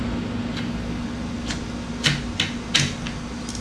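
Water pump cover of a Nissan NS70B outboard lower unit being slid up the drive shaft, clicking and knocking against the shaft about six times, with two louder knocks in the middle. A steady air-conditioning hum runs underneath.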